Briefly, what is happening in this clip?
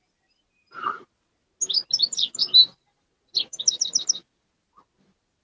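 A bird singing.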